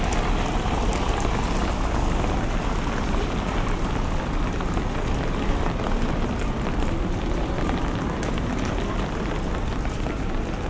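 Steady rain falling on wet stone pavement and cobbles, with scattered drops ticking close by and a low rumble underneath.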